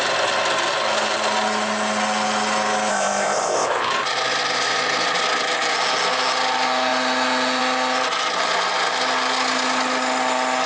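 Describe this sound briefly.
Bench drill press running, its bit boring holes into a wooden dowel, with a steady motor hum under the cutting noise.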